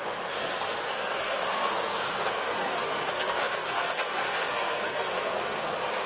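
Tsunami floodwater surging through a town: a loud, steady rush with scattered cracks and crunches of debris breaking up in the flow.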